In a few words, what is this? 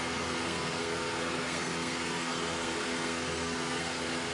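car engine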